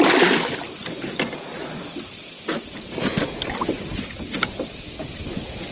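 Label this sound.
fish splashing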